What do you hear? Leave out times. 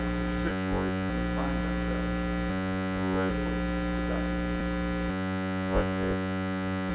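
Steady electrical mains hum in the audio feed, with faint, distant speech now and then from a man talking off-microphone.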